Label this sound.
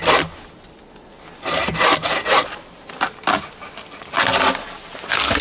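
hand saw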